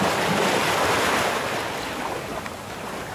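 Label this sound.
waves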